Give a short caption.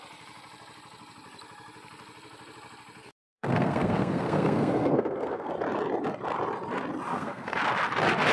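Motorcycle riding along a road.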